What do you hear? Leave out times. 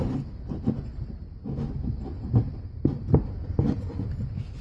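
Irregular light clicks, taps and scrapes of a small screwdriver and the metal parts of a Hydra-Matic front clutch unit being worked together on a metal bench, as the piston seal is guided into its bore.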